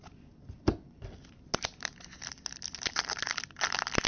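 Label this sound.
foil wrapper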